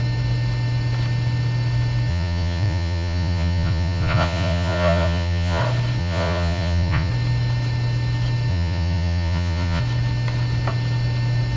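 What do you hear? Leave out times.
Steady electrical mains hum.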